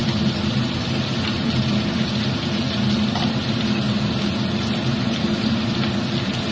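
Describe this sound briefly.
Stir-frying in a steel wok: pork and wood ear mushrooms sizzling as a spatula scrapes and taps the pan, over a steady low hum.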